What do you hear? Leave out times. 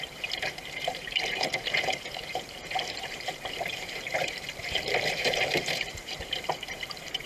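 Water gurgling and splashing along the hull of a racing canoe under way, with irregular splashes from the paddle strokes.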